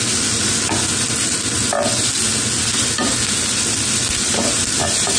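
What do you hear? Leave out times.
Thin marinated beef strips sizzling in a hot ridged grill pan, with a steady hiss. A wooden spatula scrapes and knocks against the pan at irregular moments as the meat is stirred.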